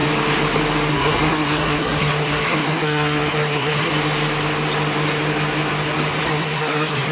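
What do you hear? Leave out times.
Speedboat engine droning steadily at planing speed, one unchanging pitch, slowly fading as the boat runs away across the lake.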